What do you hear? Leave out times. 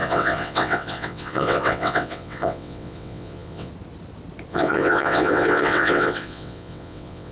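Paintbrush swished and tapped in a glass jar of rinse water, in two short bouts of splashing with light clinks against the glass.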